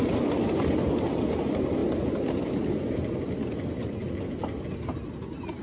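Steady rolling rumble of a 7.5-inch gauge live steam train's cars running on the rails, growing gradually quieter toward the end.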